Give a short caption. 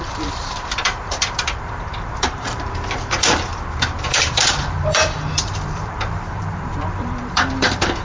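Scattered sharp clicks and knocks, about eight in all.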